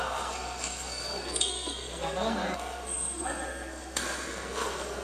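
Doubles badminton rally: sharp racket hits on the shuttlecock about once a second, with shoes squeaking on the court mat between them, in a large echoing hall.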